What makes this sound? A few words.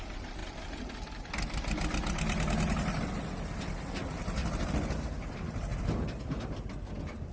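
tractor engine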